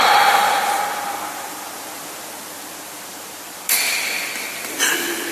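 The fading tail of a cry or sung note dies away in the church's echo. A quiet, reverberant hall follows, broken by two sharp clicks a little over a second apart in the second half.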